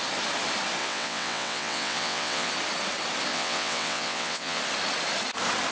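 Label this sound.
rain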